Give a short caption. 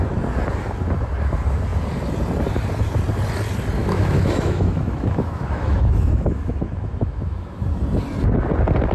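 A car driving on the road: steady low engine and tyre rumble, the noise swelling and easing at times as it moves through traffic.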